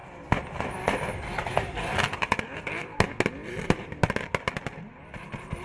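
Drift car's engine revving up and down as it slides sideways, under a noisy haze, with many sharp cracks scattered throughout.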